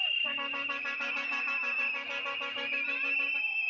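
A vehicle horn sounding one steady blast of about three seconds, over crowd voices and a steady high-pitched tone.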